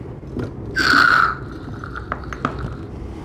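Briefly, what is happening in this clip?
Steel parts of a 3-ton hydraulic floor jack being handled.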